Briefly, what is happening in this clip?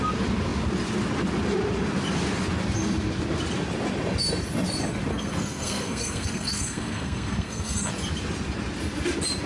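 Freight train of tank cars rolling past close by, a steady rumble and clatter of steel wheels on the rails.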